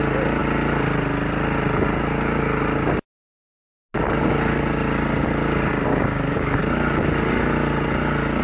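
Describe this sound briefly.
Honda TRX quad's single-cylinder engine running steadily as it is ridden over a snowy, muddy track, with some clatter and a few knocks from the machine.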